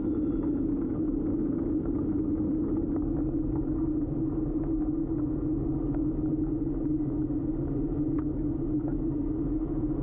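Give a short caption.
Steady, loud rumble of wind and road noise picked up by a bike-mounted camera while riding a folding bike along a paved bike lane.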